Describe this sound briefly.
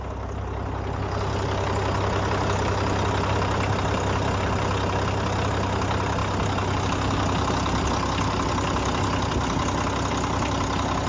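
Mack RD688S dump truck's diesel engine idling steadily.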